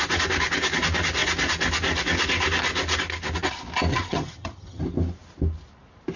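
Hand sanding of a threaded metal tube from a German WWII mortar with abrasive paper on a sanding block: quick, even back-and-forth rubbing strokes. The strokes fade out a little over halfway through, and a few light separate knocks follow.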